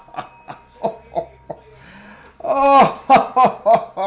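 A man laughing at his own joke: a few short chuckles, then a louder run of laughs about two and a half seconds in.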